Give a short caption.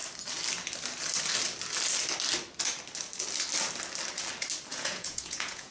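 Thin clear plastic bag crinkling faintly in short scattered clusters as it is handled to unwrap a TV remote control.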